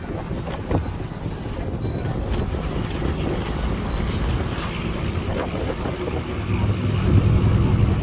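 Road and engine noise heard from inside a moving vehicle, with a low engine hum that grows stronger about six and a half seconds in.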